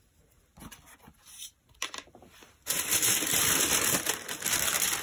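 A few faint taps, then from about three seconds in a sheet of tracing paper rustling and crinkling as it is pulled across and laid over a drawing.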